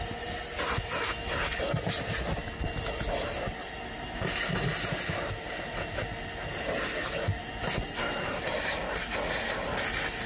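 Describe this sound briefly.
Car-detailing cleaning machine running steadily while its hose wand is worked over the floor under a folded rear seat.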